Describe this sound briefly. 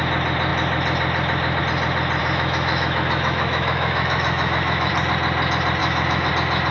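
A heavy diesel truck engine running with a steady low drone.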